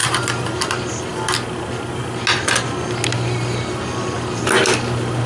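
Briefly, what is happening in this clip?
Plastic magnetic building tiles clicking and clacking as they are handled and snapped together on a tabletop.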